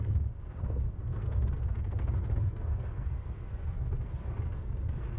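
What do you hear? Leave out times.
Wind buffeting the microphone of a camera on a moving off-road e-bike or scooter.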